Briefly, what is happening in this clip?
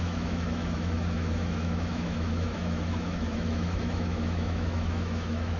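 Excavator engine running at a steady pitch.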